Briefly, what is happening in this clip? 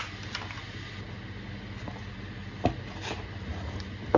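A tablet in a folio case handled on a wooden table: scattered knocks and taps as the cover is opened and folded back into a stand.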